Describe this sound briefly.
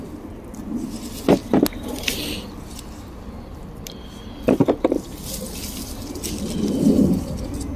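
Hands working through loose soil and pulling potato stems while digging potatoes out of a raised bed.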